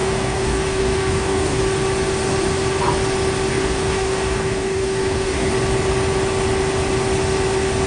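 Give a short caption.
Laser cutter running as it cuts 6 mm acrylic.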